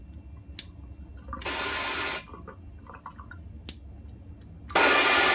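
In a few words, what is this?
hose nozzle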